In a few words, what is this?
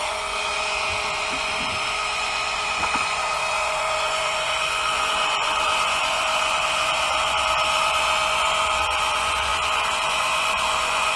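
oil pump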